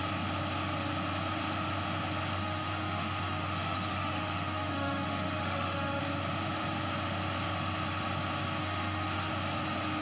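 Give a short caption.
JCB 205 tracked excavator's diesel engine running steadily with a constant hydraulic whine as it digs and swings bucket-loads of soil into a tipper truck.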